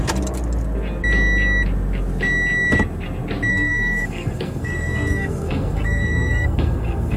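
Car engine starts and idles with a low rumble while a dashboard warning chime beeps five times, a little over once a second, each beep a single high tone lasting about half a second; the first beeps are loudest.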